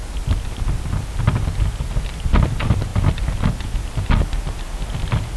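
Bicycle getting under way over a bumpy brick path, its frame and mounted camera rattling with irregular knocks and clicks over a low rumble; the loudest knock comes about two seconds in.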